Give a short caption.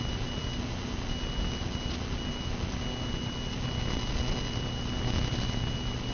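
Recording background noise: a steady low electrical hum and a thin, steady high whine over hiss, with uneven low rumble.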